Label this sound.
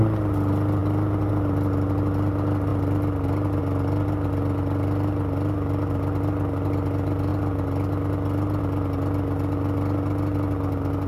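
lawn mower engine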